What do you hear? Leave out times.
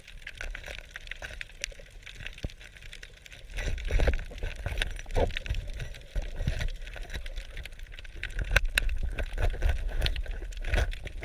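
Underwater sound heard through a camera housing: steady fine crackling throughout.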